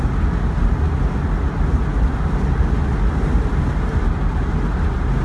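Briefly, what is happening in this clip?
Steady road noise of a car's tyres and engine heard from inside the moving car's cabin, strongest in the low rumble.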